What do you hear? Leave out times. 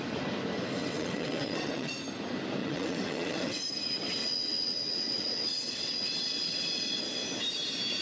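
Canadian National freight train cars rolling past, a steady rumble of wheels on rail.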